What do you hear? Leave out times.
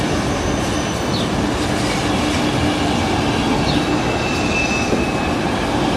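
Passenger coaches of a departing Czech Railways (ČD) EuroCity rolling past as the train gathers speed. The wheels click over rail joints and squeal faintly now and then, echoing under a glass station train shed.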